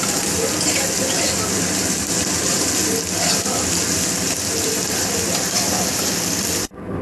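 Julienned vegetables sizzling in hot oil in a kadai as they are stir-fried with a spatula, an even, bright hiss. It cuts off abruptly about six and a half seconds in, giving way to a duller, quieter background noise.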